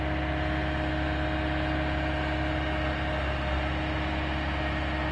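Mecalac 8 MCR excavator's diesel engine running steadily while its tilt-rotator bucket works, with a steady whine over the engine hum.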